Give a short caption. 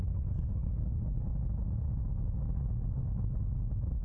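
Distant Atlas V rocket climbing on its RD-180 first-stage engine.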